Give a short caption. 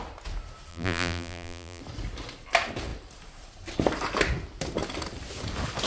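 Footsteps and scuffing over a rubble-strewn floor, with irregular knocks and thunks.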